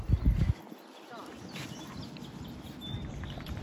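Low rumble of wind on the microphone, heaviest in the first second, then a faint hush with faint sounds of dogs playing on the sand.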